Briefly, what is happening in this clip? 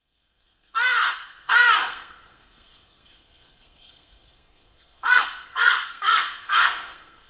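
White-billed crow (Corvus woodfordi) calling.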